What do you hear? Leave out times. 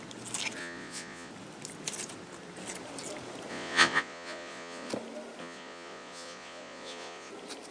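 Brown slime putty being stretched and squeezed by hand, giving faint sticky squelches and crackles.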